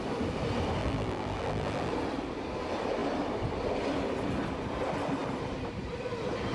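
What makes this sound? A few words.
steam locomotive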